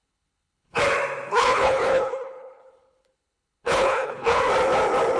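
A dog barking loudly in two bouts, one just over half a second in and one about three and a half seconds in, each made of two quick barks close together.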